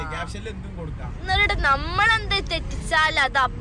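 People talking over a steady low rumble of road vehicle noise, the voices loudest from about one and a half seconds in.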